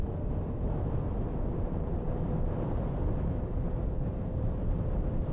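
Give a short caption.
Motorcycle cruising at a steady speed, heard through a helmet-mounted camera: wind rush over the microphone with the engine running underneath and a faint steady whine.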